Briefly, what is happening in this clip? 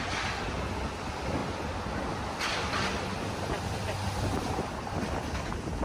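Wind buffeting the microphone through an open window of a moving car, over road rumble.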